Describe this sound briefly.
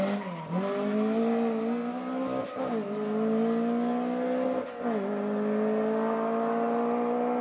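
Ford Escort Mk II rally car's engine revving hard through a hairpin, the revs dipping and climbing as the car slides.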